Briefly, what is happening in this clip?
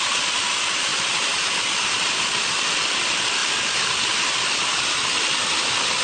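Electric horizontal band sawmill running, its band blade cutting lengthwise through a squared timber: a steady, high-pitched hissing noise with no change in level.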